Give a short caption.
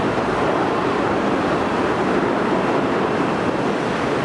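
Steady rushing churn of propeller wash behind the departing M/V Samish, a Washington State Olympic-class ferry, with wind on the microphone.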